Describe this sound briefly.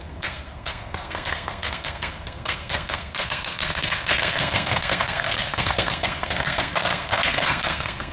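Paintball markers firing.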